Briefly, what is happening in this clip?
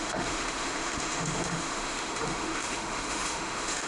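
Cheese pancake sizzling faintly in a frying pan.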